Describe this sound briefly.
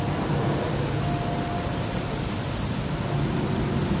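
Steady outdoor background rumble and hiss, with a faint low hum that comes and goes.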